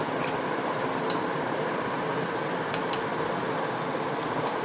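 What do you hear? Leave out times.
Steel spoon stirring cooked rice in a steel bowl: a few scattered clinks and scrapes of metal on metal.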